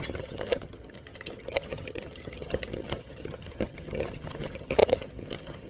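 Low wind rumble on a hang glider's frame-mounted camera microphone, with scattered light clicks and rattles from the glider frame. A louder cluster of clicks comes about four and a half seconds in.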